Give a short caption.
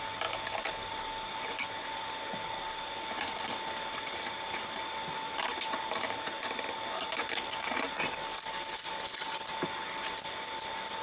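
Irregular small clicks, taps and clatters of plastic and metal laptop parts and hand tools being handled while the laptop is taken apart.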